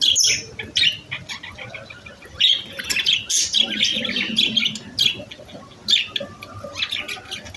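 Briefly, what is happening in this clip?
A flock of budgerigars chattering and chirping.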